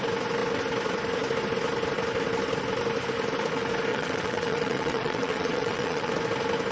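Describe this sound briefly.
Self-loading concrete mixer truck's diesel engine running steadily, with a strong steady hum.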